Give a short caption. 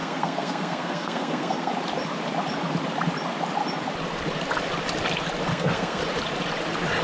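A stream running steadily.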